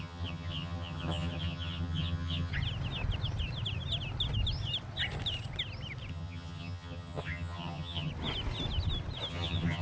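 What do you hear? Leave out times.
A brood of newly hatched Pekin ducklings peeping in rapid, continuous runs of high chirps.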